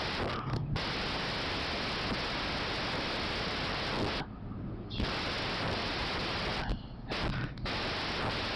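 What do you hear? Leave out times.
Loud, harsh static hiss that drops out briefly several times.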